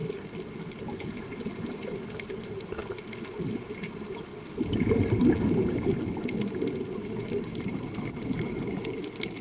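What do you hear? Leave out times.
Muffled underwater noise heard through a dive camera's housing, with uneven surges of scuba exhaust bubbles gurgling.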